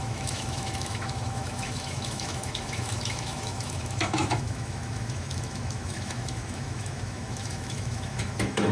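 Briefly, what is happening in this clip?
Hot water poured from a small pan over skin-on fish fillets to scald the skin, splashing off the cutting board into a steel sink over a steady low hum. A few sharp knocks come through.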